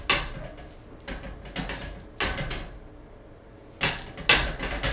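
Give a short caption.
Scuffling and knocking as a small dog kicks and struggles in a fabric hammock sling hung from a metal bar while its back paw is held: a series of short rustling bursts with sharp knocks.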